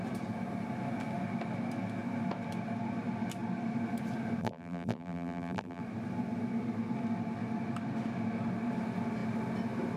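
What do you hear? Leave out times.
Steady drone of commercial kitchen equipment, with scattered clinks and knocks of metal tongs and utensils.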